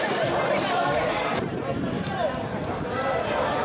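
Overlapping voices of several people talking and calling out, an indistinct chatter with no single clear speaker, with a few faint short clicks.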